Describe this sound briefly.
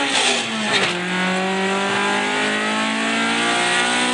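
Honda Civic's engine heard from inside the cabin at full throttle down a drag strip.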